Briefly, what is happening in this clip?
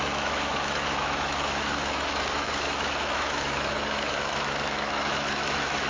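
AgustaWestland AW109 twin-engine helicopter hovering low and settling onto the pad: a loud, steady rotor beat over turbine noise.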